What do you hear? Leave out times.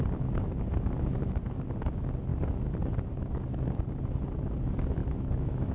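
Wind buffeting the microphone over the steady running of a Mercury 150 ProXS outboard motor pushing a Ranger Z118c bass boat along at cruising speed.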